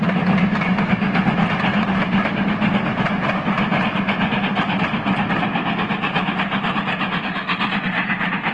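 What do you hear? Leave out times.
Steam locomotive hauling a passenger train past.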